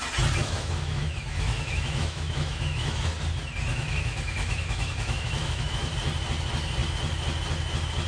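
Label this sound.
car engine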